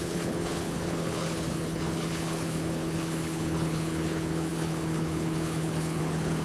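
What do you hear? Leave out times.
A motorboat engine running steadily.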